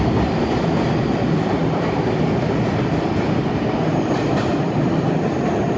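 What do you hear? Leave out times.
R188 subway train passing through an underground station platform: loud, steady wheel-on-rail running noise from the moving cars.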